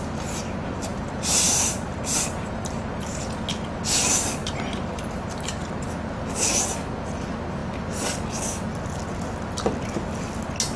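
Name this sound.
noodle slurping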